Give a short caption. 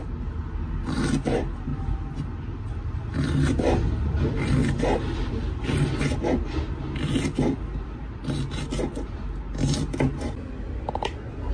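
Kitchen knife slicing a jalapeño pepper into rings on a bamboo cutting board.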